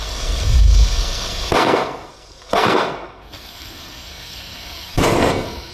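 Small Indonesian 'mercon kera' firecrackers exploding one after another in sharp bangs: the first about one and a half seconds in, a second a second later, a third near the end, and a fourth just as it closes.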